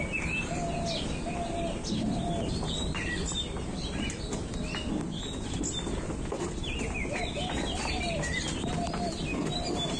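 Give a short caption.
A cow lowing.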